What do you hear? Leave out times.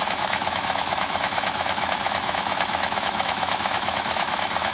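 Tabletop mechanical horse racing game running, its drive mechanism making a steady, fast buzzing rattle as the horses advance.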